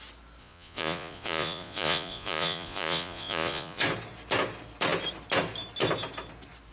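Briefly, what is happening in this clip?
Hammer blows on the gland of a skid steer's hydraulic lift cylinder, tapping it back into the barrel.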